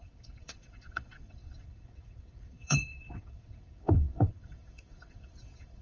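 A cat crunches dry food faintly from a ceramic bowl. A glass beer bottle is set down on the wooden counter beside it: a sharp ringing clink about two and a half seconds in, then two dull knocks just over a second later.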